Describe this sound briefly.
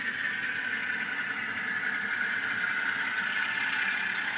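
Bachmann Class 47 model diesel locomotive and its coach running along the layout track: a steady mechanical running sound with a mid-pitched whine that bends in pitch.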